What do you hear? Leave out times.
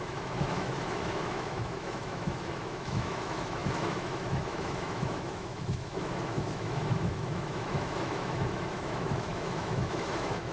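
Gusty tropical-storm wind with rain, swelling and easing several times, and the wind buffeting the microphone in low rumbles.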